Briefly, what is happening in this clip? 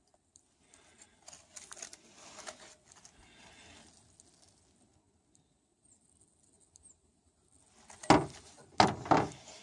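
Handling noises from a small quadcopter drone being picked up and set back down on a car's bonnet. There is a sharp knock early, soft rustling while it is held.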